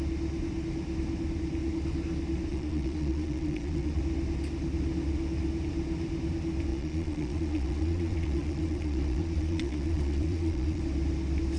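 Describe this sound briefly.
Cabin of a jet airliner taxiing after landing: a steady low rumble from the idling engines and the wheels rolling over the taxiway.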